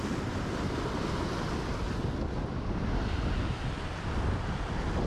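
Rough sea surf breaking and churning against shore rocks, a steady rush with wind buffeting the microphone.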